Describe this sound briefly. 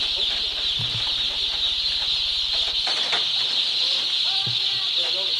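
Dense, steady peeping chorus of thousands of young chicks crowded on a brooder-house floor, a constant high-pitched din.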